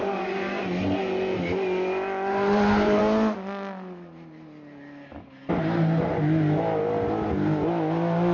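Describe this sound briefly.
Several racing cars driven hard past one after another, engines revving up and dropping in pitch over and over through gear changes and lifts off the throttle.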